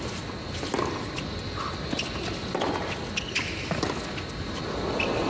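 Tennis rally on a hard court: sharp pops of racquets striking the ball and the ball bouncing, roughly one to two seconds apart, with a few short squeaks between them. The pops stop about a second before the end.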